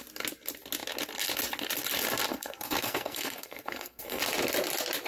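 Plastic bag of shredded cheese crinkling as it is handled, a dense irregular crackle with a short lull about four seconds in.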